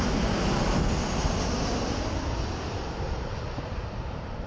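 Twin-jet airliner passing low overhead on its landing approach: loud jet noise that fades steadily as it flies away, the high hiss dying out near the end.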